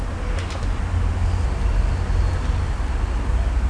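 Steady low rumble of background noise, with a couple of faint clicks about half a second in.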